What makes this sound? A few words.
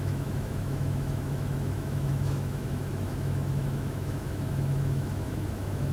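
hum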